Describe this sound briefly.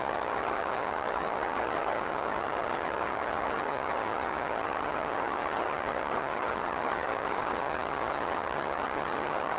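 Steady rush of a clear, shallow mountain river flowing over a stony bed, with faint high bird chirps now and then.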